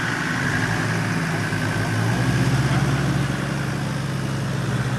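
Land Rover Defender's engine running at low revs as it crawls through a deep rut under load, growing louder and deeper about two seconds in.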